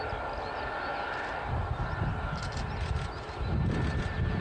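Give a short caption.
Airbus A320neo-family jet taxiing, its turbofans running at low power with a steady whine of several held tones over an irregular low rumble.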